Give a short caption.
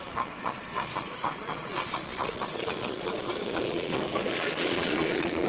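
A 7.5-inch gauge live steam locomotive, a 4-8-4, running toward and past at close range.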